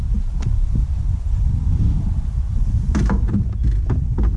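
Wind buffeting the microphone: a constant low rumble. A few sharp clicks and knocks sit on top, a cluster of them about three seconds in.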